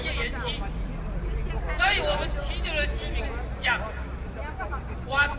Ketagalan Boulevard, Taipei - Protest
Protest, Sony PCM D50 + Soundman OKM II
台北市 (Taipei City), 中華民國, 18 August 2013